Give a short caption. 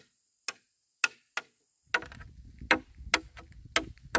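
A rooster crows, its call falling in pitch.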